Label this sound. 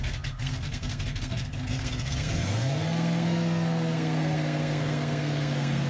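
car engine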